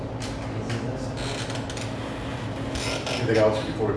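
Meeting-room background: a steady low hum with scattered small taps and rustles of handling at the table, and a short burst of a voice about three and a half seconds in.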